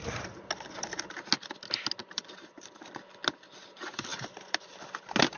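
Plastic spudger prying a toy game board off its plastic welded rivets: a run of scraping with irregular small cracks and clicks as the rivet plastic breaks and the cardboard around it tears, with two sharper snaps about three and five seconds in.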